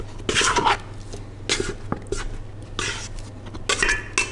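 A plastic dough card scraping the inside of a stainless steel mixing bowl in a series of short scrapes, working sticky dough loose so it slides out. A couple of light metallic clinks from the steel bowl come near the end.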